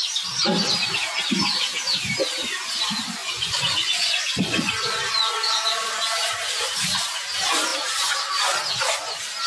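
Outdoor animal sounds: many short, high chirps throughout, typical of birds calling, with scattered low bumps. A longer, steadier call sounds from about halfway through for a couple of seconds.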